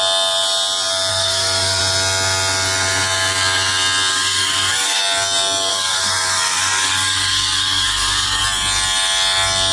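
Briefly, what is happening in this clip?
Braun Silk-épil 9 Flex epilator with its shaver head fitted, running as it is drawn over the shin: a steady electric motor hum.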